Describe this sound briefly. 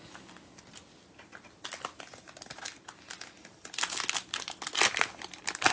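A foil trading-card pack being torn open.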